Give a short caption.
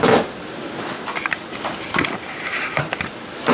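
Handling sounds on a tabletop.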